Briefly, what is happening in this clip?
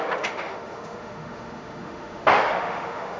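Single shots from a Colt AR-15 A2 rifle firing 5.56 NATO rounds: about nine sharp reports at irregular intervals, some louder than others, each ringing out in a long echo.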